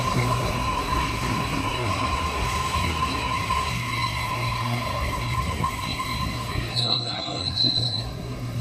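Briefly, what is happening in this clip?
Waratah double-deck electric train slowing into the platform, its traction motors whining with a pitch that falls as it slows.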